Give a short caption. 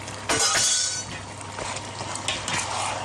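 Metal utensil clinking and scraping against a stainless-steel cooking pot as the beef and onions are stirred.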